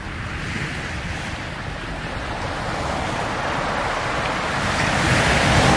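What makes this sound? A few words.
noise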